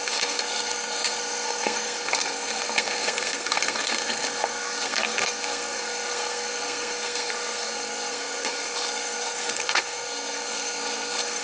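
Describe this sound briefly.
Scattered clicks, taps and short scrapes of hands working on a plastic electrical plug with a small screwdriver and handling plastic parts, over a steady background hum.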